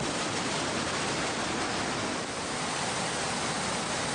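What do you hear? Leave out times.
Snowmelt creek rushing and cascading over rocks: a loud, steady rush of water.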